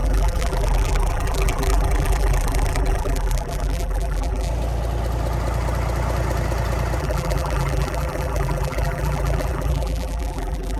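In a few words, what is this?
diesel engine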